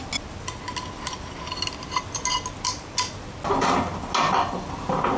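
Light metallic clicks and clinks from handling a tube-flaring tool, a copper tube and a fitting nut, with louder, irregular handling knocks over the last two seconds.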